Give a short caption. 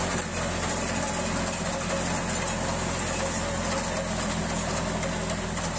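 John Deere 3036 EN tractor's diesel engine running steadily under load as it drives a rotavator tilling the soil.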